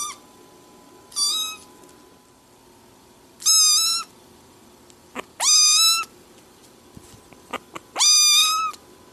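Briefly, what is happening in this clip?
Young kitten meowing over and over.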